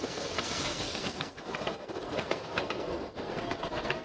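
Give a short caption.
Puffing Billy narrow-gauge steam train approaching, growing steadily louder.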